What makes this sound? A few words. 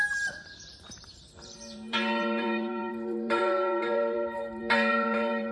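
church bell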